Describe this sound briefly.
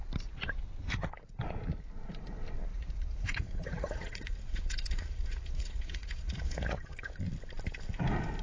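Water gurgling and sloshing around a spearfisher's underwater camera, with irregular knocks and clicks.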